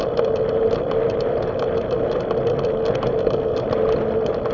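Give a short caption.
Bicycle rolling along a paved path, heard from a bike-mounted camera: a steady hum with hiss and faint rattling ticks from the ride.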